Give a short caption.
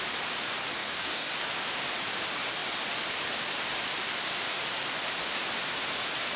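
Tall waterfall plunging into a pool: a steady, unbroken rush of falling water, heavy in hiss.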